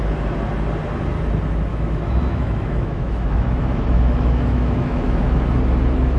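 Steady low rumble and hiss of background noise, with a faint hum joining about three and a half seconds in.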